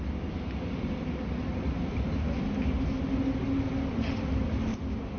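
Steady low mechanical hum with a constant pitched tone, like an engine or motor running.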